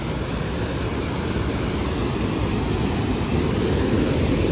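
Water pouring over a concrete dam spillway into a waterfall: a steady rushing that grows slightly louder.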